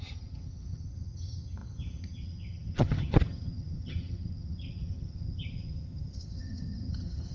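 Small birds chirping in short calls about once a second over a faint steady high-pitched hum. Two sharp knocks a little past two and a half seconds in are the loudest sounds.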